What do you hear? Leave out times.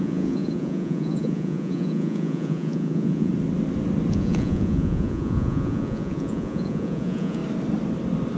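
Steady low rumble of wind and water noise on a small boat on open water, with a few faint ticks.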